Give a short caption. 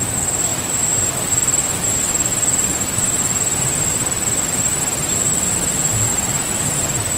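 Insects chirring in a steady, high-pitched, unbroken drone over an even background hiss.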